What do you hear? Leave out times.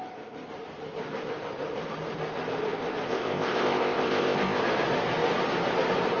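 Kittel-Serpollet steam railcar hissing steam.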